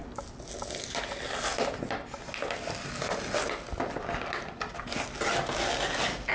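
A toy blister pack opened by hand: the cardboard backing card tears and peels away while the stiff plastic blister crackles and clicks, many quick irregular crackles throughout.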